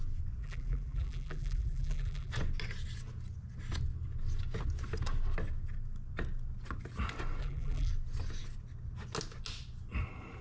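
Hands working a plastic quick-connect hose fitting and its release tool in an engine bay: irregular clicks, taps and plastic rattles, with two sharp clicks about nine and a half seconds in. A steady low hum runs underneath.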